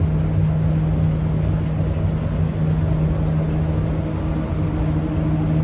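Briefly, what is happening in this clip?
Steady mechanical hum: a constant low drone with one strong low tone and a fainter higher one, unchanging throughout.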